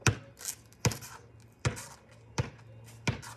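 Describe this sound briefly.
Basketball dribbled on a concrete driveway.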